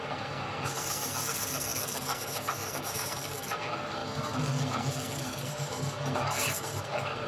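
Drill press running with a steady motor hum while its twist bit bores through wooden knife-handle scales, a hissing cut that starts about half a second in.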